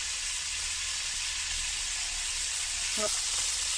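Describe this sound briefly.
Butter sizzling in a hot non-stick frying pan.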